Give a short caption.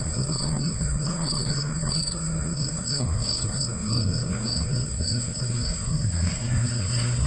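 Crickets chirping.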